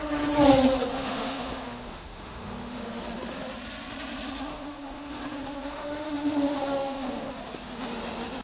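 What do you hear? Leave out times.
Traxxas Aton quadcopter's motors and propellers buzzing in flight, the pitch rising and falling as it manoeuvres.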